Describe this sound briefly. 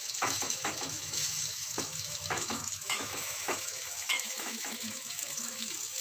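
Metal spoon scraping and knocking against a steel pot while stirring cooked rice, in irregular clicks over a steady hiss.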